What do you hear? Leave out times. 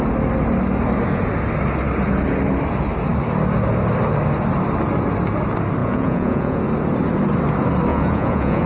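Steady low rumble of motor vehicle engines and street traffic, with no breaks or sudden events.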